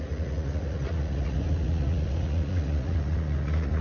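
Chevrolet Silverado 2500 HD pickup's engine idling with a steady low rumble, a little louder after about two seconds. A single sharp click about four seconds in.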